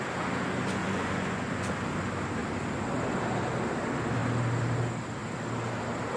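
A motor vehicle's engine running, with a steady low hum that grows louder over the first second and then holds, over street traffic noise.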